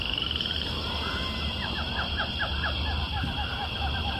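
Birds chirping outdoors, a run of short quick notes repeated through the middle, over a steady high-pitched trill in the background.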